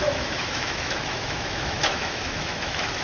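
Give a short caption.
Hailstorm downpour: a steady, dense hiss of hail and rain falling, with a few sharp louder clicks.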